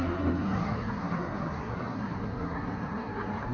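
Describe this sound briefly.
Steady road traffic noise.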